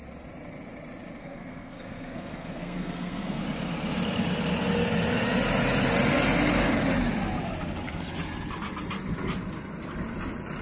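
A loaded Eicher goods truck driving past, its diesel engine growing louder as it approaches, loudest about six seconds in, then fading as it moves away.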